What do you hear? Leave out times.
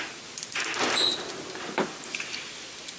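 Plastic cable tie rasping as it is pulled tight around a rolled metal-mesh electrode.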